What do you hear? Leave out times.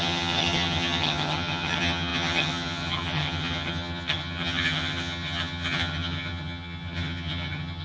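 John Deere 7930 tractor running with a Krone big square baler at work, the baler knocking over and over as it packs straw.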